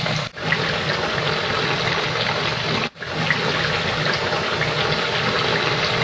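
Suji and raw-potato vadas deep-frying in hot oil in a kadhai: a steady sizzle and bubbling with small crackles. It cuts out briefly twice.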